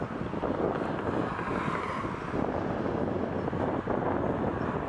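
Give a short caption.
Road traffic on a multi-lane highway mixed with a VIA Rail passenger train of stainless-steel cars rolling past on the tracks alongside.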